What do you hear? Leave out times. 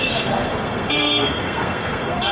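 Street traffic running in the background, with several short vehicle horn toots.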